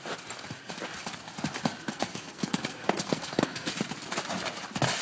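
Horse hooves drumming on the dirt of a paddock as a loose horse trots and canters about: quick, uneven thuds, several a second.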